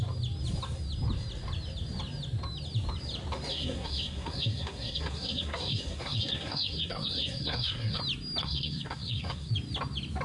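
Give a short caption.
Chicks peeping.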